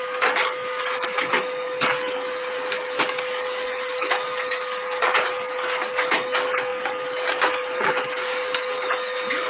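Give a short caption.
Desktop printer running: a steady mechanical hum with a constant tone, punctuated by many irregular clicks and ticks.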